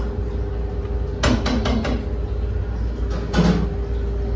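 Eating by hand from a stainless steel plate: a few short clinks and knocks about one and a half seconds in and again near three and a half seconds, over a steady background hum.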